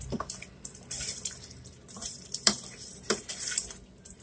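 A spoon stirring saucy penne pasta in a skillet: faint wet squelching, with a handful of light, irregular taps of the spoon against the pan.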